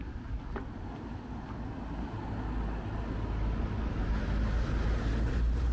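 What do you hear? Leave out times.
A motor vehicle passing on the road.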